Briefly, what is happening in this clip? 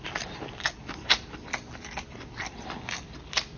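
Close-up eating sounds: a person chewing and crunching rice and side dishes, with many irregular sharp clicks and smacks.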